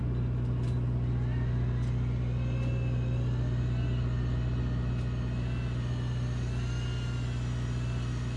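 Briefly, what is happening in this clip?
Fishing boat's engine running steadily with a low hum.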